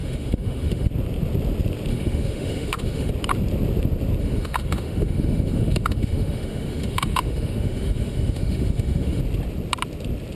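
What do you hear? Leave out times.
Cyclocross bike riding fast over a dirt and gravel track: a continuous rumble of wind on the microphone and tyres on the ground, with a handful of short sharp clicks from the bike scattered through.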